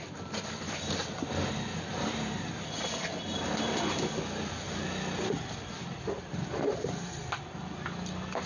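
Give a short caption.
Cardboard box and bubble-wrap packaging rustling and crinkling as an unboxed electric kettle's base is handled, with scattered sharp clicks and knocks.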